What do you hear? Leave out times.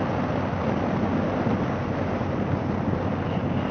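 Harley-Davidson Fat Boy V-twin running steadily at cruising speed, mixed with wind and road noise.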